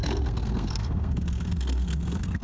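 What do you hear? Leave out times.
Excavator's diesel engine running under load while its hydraulic breaker hammers on concrete, a steady continuous hammering with no pauses.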